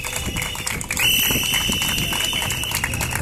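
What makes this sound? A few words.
whistle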